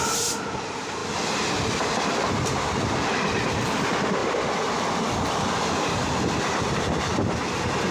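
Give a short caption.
An express train passing close alongside a moving suburban local train: a steady rush of coaches going by, with wheel clatter over the rail joints.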